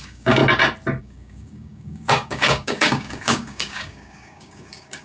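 A deck of tarot cards being shuffled by hand: quick runs of flicking, slapping card sounds. There is a short run about half a second in and a longer one from about two to three and a half seconds in, then a few faint taps.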